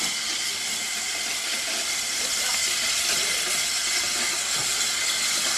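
Southern Railway S15 class 4-6-0 steam locomotive No. 847 hissing steam steadily as it runs slowly into the platform, with faint voices of onlookers.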